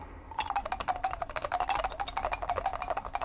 Sound effects > Objects / House appliances
GAMEMisc-MCU Dice, Shake In Teeth Nicholas Judy TDC
Shaking dice in the teeth.
Blue-brand, Blue-Snowball, dice, foley, shake, teeth